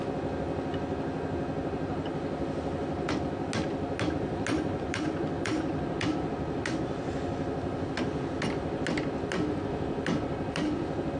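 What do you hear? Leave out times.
Hammer blows on a seized car air-conditioning compressor's clutch pulley held in a bench vise, struck to break it free. The sharp metal strikes come in runs.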